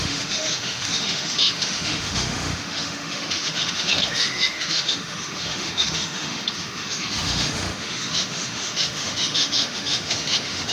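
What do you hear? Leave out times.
Zebra finches calling constantly with short, high chirps, with their wings fluttering as they fly about the cage.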